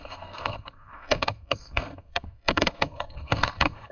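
A string of sharp clicks and knocks in loose, irregular clusters, the loudest from about a second in.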